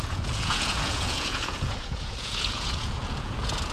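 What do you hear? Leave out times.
Wind rushing over the microphone of the rider's point-of-view camera, over the rolling rumble of mountain-bike tyres on a wet, muddy dirt trail at speed.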